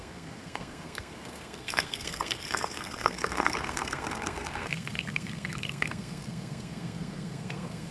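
Water poured from a stainless steel Sierra cup through the spout of its lid, splashing into a stainless steel mug for about four seconds from about one and a half seconds in. It stops sharply, with the spout cutting off cleanly without dribbling.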